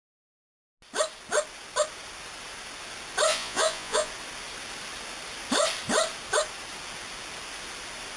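Sleeping dog giving short barks in a dream: nine quick barks in three bursts of three, each burst a few seconds apart, over a steady hiss.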